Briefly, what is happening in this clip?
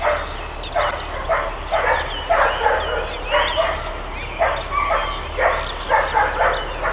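Many dogs at a boarding kennel barking, a chorus of short overlapping barks over a steady low rumble.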